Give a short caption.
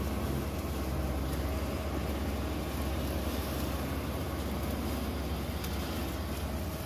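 Malkit 997 combine harvester running under load as it cuts and threshes a crop. Its diesel engine and belt- and chain-driven header and threshing gear make a loud, steady mechanical drone with a deep hum.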